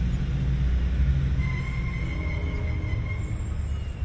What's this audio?
school bus with squeaky air brakes passing from left to right
A school bus passing from left to right with very squeaky air brakes on a quiet residential street. Recorded as I was testing a new rig on August 14, 2007 -- Zoom H4 and a pair of Cad M179 microphones on a home-made Jecklin disk.